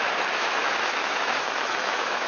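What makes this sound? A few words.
rain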